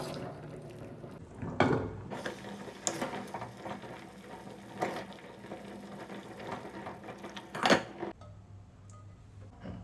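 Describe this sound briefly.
Chopped red chili sizzling in hot oil in a nonstick frying pan, stirred with a spatula.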